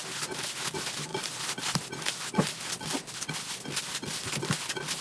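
Bare hands kneading and squeezing a sticky raw ground beef and pork sausage mixture in a bowl: irregular wet squishes and soft smacks.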